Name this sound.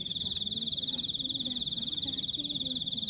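night animal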